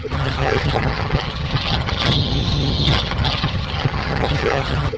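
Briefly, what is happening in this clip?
Anar fountain firework with four chakkar ground spinners attached, burning: a continuous rushing hiss of spraying sparks with sharp crackles. Over it runs a whirr that rises and falls in pitch again and again as the spinners spin loose.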